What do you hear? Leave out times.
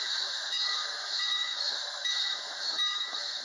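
Steam locomotive No. 89 hissing steadily as it moves off along the track, with a continuous high hiss of escaping steam.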